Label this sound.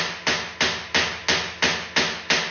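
Tesla coil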